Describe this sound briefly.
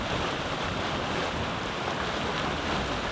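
Steady rushing noise with low buffeting: wind on the microphone mixed with the churning and hissing of a steaming hot-spring and mud-pot vent.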